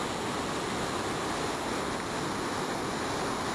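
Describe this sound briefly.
Steady rushing of a whitewater waterfall pouring over granite, loud and unbroken.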